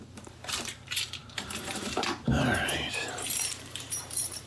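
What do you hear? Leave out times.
Small metal objects clinking and jingling as they are handled.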